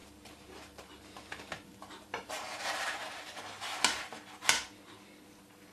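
Wooden spatula scraping across a nonstick frying pan as it slides under a cooking lavash flatbread, followed by two sharp knocks against the pan as the bread is lifted and flipped. Scattered light ticks and clicks come before.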